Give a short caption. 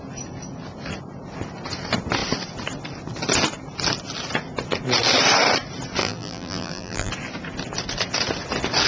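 A Kershaw folding pocket knife slicing through a sheet of paper.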